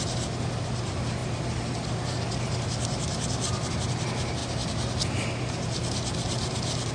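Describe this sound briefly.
Pastel stick rubbed firmly back and forth on paper, a faint run of short scratchy strokes, over a steady low hum.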